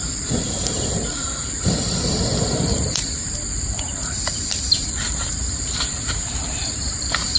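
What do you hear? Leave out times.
Insects droning steadily in a high, thin tone over outdoor ambience.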